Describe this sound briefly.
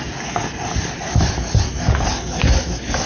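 Whiteboard eraser rubbing across a whiteboard in repeated faint wiping strokes.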